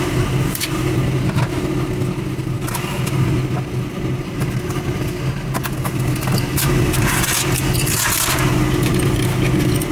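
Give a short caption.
A steady low motor hum runs throughout, with scattered light clicks and rattles from wires and pliers being handled in a metal light fixture.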